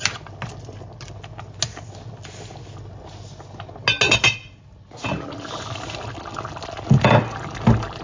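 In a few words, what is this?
spoon stirring pot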